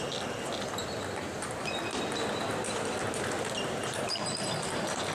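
Table tennis doubles rally: the ball clicks sharply and irregularly off bats and the table, with a few short high pings. Balls from play at other tables and a steady hall hubbub sound underneath.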